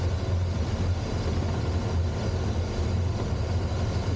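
Steady rush of airflow with a low hum inside the cockpit of a Duo Discus two-seat glider in flight.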